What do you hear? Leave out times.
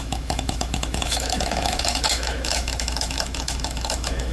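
Plastic computer mouse being clicked rapidly with the fingers.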